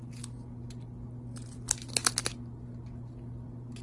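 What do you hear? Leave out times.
Small plastic bags of square resin diamond-painting drills being handled: scattered crinkles and clicks.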